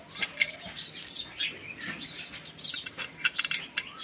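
Small birds chirping repeatedly, over light metallic clicks of nuts and washers being handled and fitted onto the bolts of an electric iron's base, with a quick cluster of louder clicks about three and a half seconds in.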